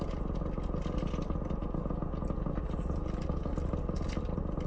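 Steady low rumble of an idling car heard from inside the cabin, with faint scattered clicks from eating and sipping.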